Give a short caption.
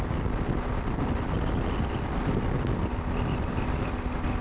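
Wind rushing over the microphone of a BMW R1250GSA motorcycle at highway speed, with the bike's boxer-twin engine running steadily underneath.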